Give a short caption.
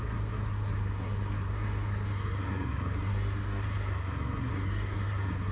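ATV engine running steadily as the quad rides along a dirt trail.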